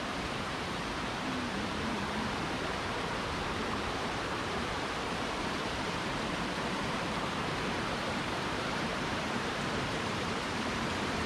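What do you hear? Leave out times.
Steady rushing of falling water from Twin Falls and a small stream spilling over mossy rocks: an even, unbroken wash of water noise.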